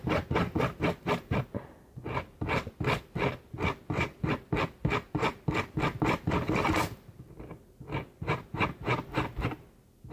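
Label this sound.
marker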